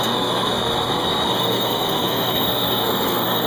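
Steady background hiss with a faint hum and no distinct sound events.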